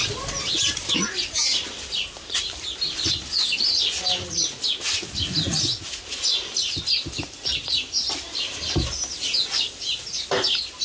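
Small birds chirping in a rapid, continuous run of short high chirps, thinning out near the end. A couple of sharp knocks stand out about eight and a half and ten and a half seconds in.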